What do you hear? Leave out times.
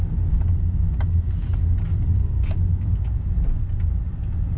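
A Honda N-VAN's 660 cc three-cylinder engine and road noise, heard from inside the cabin as the van pulls away and drives on a six-speed manual: a steady low rumble with the engine note rising and falling a few times through the gears. Scattered light clicks and knocks are heard over it.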